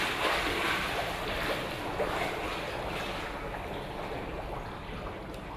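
Pool water jets churning and splashing, a steady rush of water that slowly dies down as the turbulence settles.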